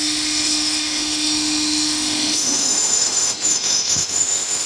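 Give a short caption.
Corded electric demolition hammer chipping a concrete wall, its chisel pounding and its motor whining steadily.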